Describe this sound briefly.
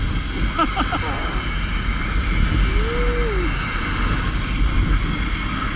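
Zipline trolley pulleys running along the steel cable with a steady whir, mixed with heavy wind rush on the camera microphone during the ride.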